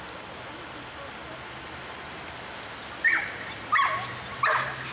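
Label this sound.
dog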